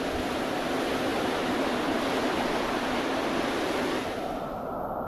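Rushing whitewater of a Merced River rapid running high, a steady noisy rush of water. The hissing upper part drops away about four and a half seconds in, leaving a lower rush.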